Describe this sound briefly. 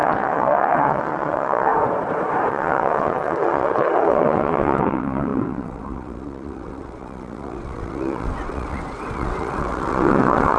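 F-16 fighter jet in a display flight.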